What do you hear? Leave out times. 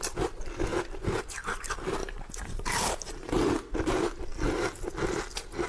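Close-miked biting and crunching of ice coated in matcha powder, a dense run of rapid cracks and crunches as the ice is chewed.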